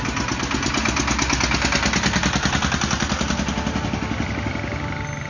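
A truck engine passes close by on the street with a fast, even chugging. It swells to its loudest about two seconds in, then fades.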